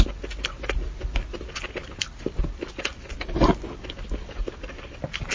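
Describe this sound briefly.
Close-miked eating sounds: chewing broccoli and slurping noodles.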